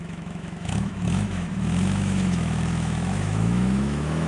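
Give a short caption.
Car engine running.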